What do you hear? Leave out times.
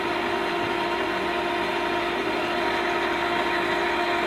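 Leblond engine lathe running with its chuck and spindle turning and no cut being taken: a steady machine hum with a few constant tones.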